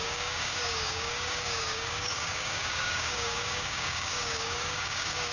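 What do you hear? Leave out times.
Angle grinder with a flap disc grinding the rough edge of a cut 4 mm steel disc.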